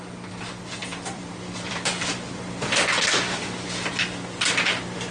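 Black plastic gift wrapping and its tied-on ribbon rustling in short, irregular bursts as a long wrapped present is worked open, with a low steady hum underneath.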